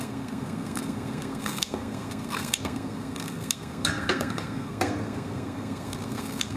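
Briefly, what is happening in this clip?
Kitchen scissors snipping crisp fried dough sticks, with the cut pieces clicking and dropping into a stainless steel tray, over a steady low hum.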